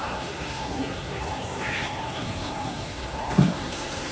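Birds chirping now and then over the steady hiss of curry cooking in a clay pot on a wood fire, with one brief knock about three seconds in.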